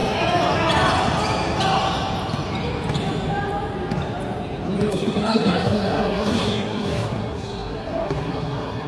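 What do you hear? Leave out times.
Basketball game in a covered court: the ball bouncing on the floor, with several voices of players and onlookers calling out and chattering indistinctly, echoing in the large hall.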